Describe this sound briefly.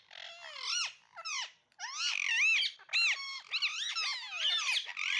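Rose-ringed parakeets (ringnecks) chattering, a dense run of rapid, squeaky high chirps that slide up and down in pitch.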